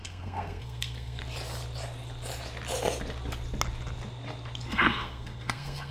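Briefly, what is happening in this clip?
Close-up eating sounds: chewing and mouth smacks, with many small clicks from hands squeezing and scooping rice and curry on banana leaves, over a low steady hum.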